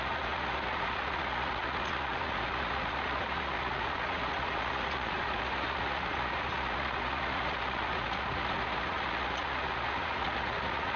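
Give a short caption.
A steady mechanical drone with a constant low hum, with a few faint crunches from chewing raw green mango.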